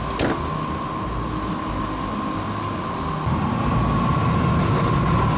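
Chevrolet Astro's 4.3-litre V6 running with the hood open, the audio sped up to double speed. A thin steady whine sits over it and a single sharp knock comes about half a second in. With the air conditioning on there is no clear rattle from the belt and tensioner, which had rattled on an earlier day.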